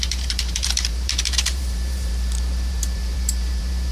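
Computer keyboard typing: about a dozen quick keystroke clicks in the first second and a half, then only a faint, steady low hum.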